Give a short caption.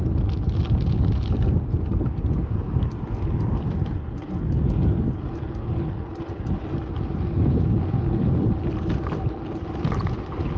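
City street noise of passing traffic, with wind buffeting the microphone and a steady engine hum underneath.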